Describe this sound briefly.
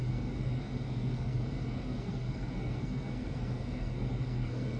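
Steady low mechanical hum from running bench equipment.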